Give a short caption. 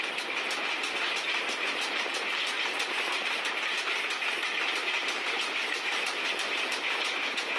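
Steam train hauled by GWR 1366-class pannier tank 1369, running along the line and heard from just behind the engine: a steady rush of wheels on rail with fast, regular clicking.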